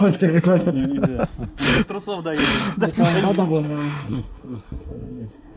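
People talking in Russian; the talk thins out near the end.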